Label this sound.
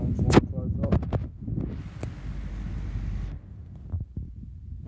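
electric fan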